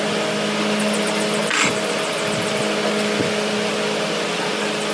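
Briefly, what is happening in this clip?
Light clicks and taps of hand marking tools (a tape measure, a metal square, a metal straightedge and a pencil) set down on and drawn along a wooden beam on a workbench. The taps are scattered over a steady background hum.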